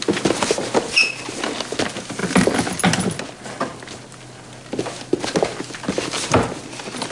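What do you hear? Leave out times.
Footsteps and light knocks and shuffles of people moving in and out of an elevator car, uneven.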